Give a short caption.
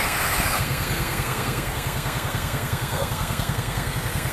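Water gushing and spraying from a burst water main over a vehicle engine running.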